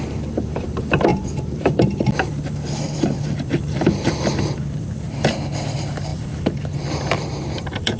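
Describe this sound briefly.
Irregular sharp clicks and taps of a screwdriver working stainless steel screws out of an acrylic mounting plate, over a steady low hum.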